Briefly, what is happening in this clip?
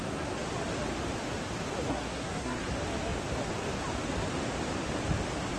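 Steady rushing of white water pouring over a river weir and churning in the hydraulic below it.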